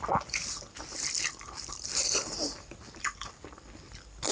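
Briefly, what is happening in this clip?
Close-miked eating sounds: a person chewing mouthfuls of rice and curry eaten by hand, a quick run of wet mouth clicks and smacks, with fingers squelching rice and curry together between bites.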